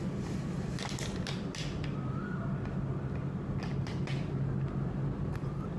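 Sharp clicks and taps as a sachet is handled and set into an enamel mug, a cluster of several about a second in and a few more about four seconds in, over a faint steady hum.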